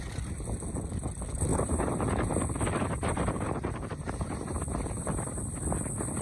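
Wind buffeting the microphone of a skier moving fast downhill, mixed with skis scraping over cut-up packed snow.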